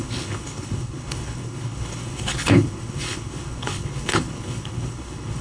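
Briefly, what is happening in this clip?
Baseball trading cards being flipped through and set down by hand.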